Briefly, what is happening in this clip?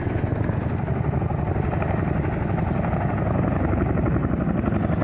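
Several CH-47 Chinook tandem-rotor helicopters flying low overhead: loud, steady rotor chop that does not let up.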